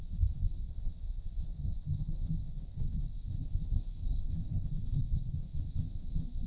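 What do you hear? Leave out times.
Colored pencil shading on paper, close to the microphone: a steady run of quick back-and-forth scratchy strokes as an area of the mandala is filled in.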